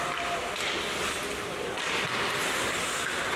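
Youth ice hockey play: skate blades scraping the ice in hissing strokes, with several sharp clicks of sticks and puck and faint crowd voices behind.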